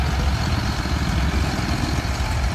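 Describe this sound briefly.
Large Allis-Chalmers tractor's engine running at low speed as it drives slowly past close by: a steady, deep rumble.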